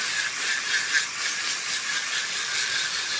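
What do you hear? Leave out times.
Electric angle grinder with a sanding disc running against the wooden rim of a turned vase: a steady whine with rough, hissing abrasion of wood.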